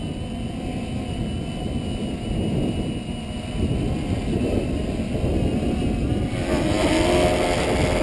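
Walkera Tali H500 hexacopter's electric motors whining in flight over a steady wind rumble on the microphone, growing louder as it comes down to land close by, then cutting off sharply at the end. The owner puts the odd motor sound down to a motor loose in the frame, from a weak joint between the upper and lower body shell at the arms.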